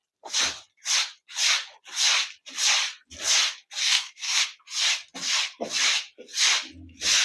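Stiff straw broom sweeping a wet concrete floor, swept stroke after stroke in a steady rhythm of about two strokes a second.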